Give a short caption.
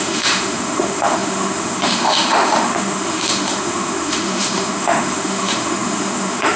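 Stone pestle knocking and grinding against garlic cloves in a stone mortar: irregular sharp knocks and clicks.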